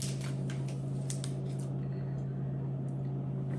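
Plastic snack packaging handled, giving scattered small clicks and crinkles over a steady low hum.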